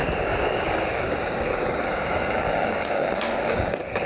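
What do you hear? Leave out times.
Skateboard wheels rolling on smooth concrete: a steady rumble broken by sharp clacks from the board at irregular moments.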